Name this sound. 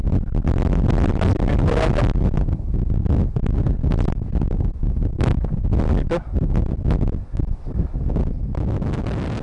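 wind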